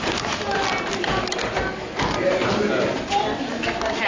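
Indistinct voices and chatter of people in a large indoor hall, with a few light clicks.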